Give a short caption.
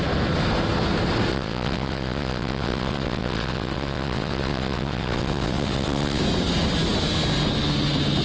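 Honda CBR125R's single-cylinder four-stroke engine running at a fairly steady pitch at racing speed, with a broad rush of wind and road noise over it.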